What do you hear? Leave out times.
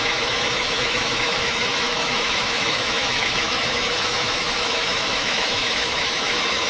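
Band sawmill running steadily, its blade ripping lengthwise through a large squared block of mahogany.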